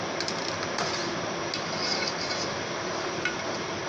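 A spoon stirring thick custard in a metal pan, knocking against the pan's side in a few sharp, scattered clicks over a steady faint hiss.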